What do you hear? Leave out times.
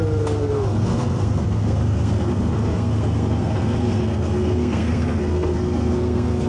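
Diesel-hauled passenger train passing close by at a level crossing. There is a heavy engine rumble as the locomotive comes through.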